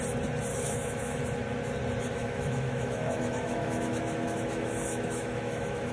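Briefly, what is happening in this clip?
Pencil scratching on paper in faint, irregular strokes as outlines are sketched, over a steady low hum.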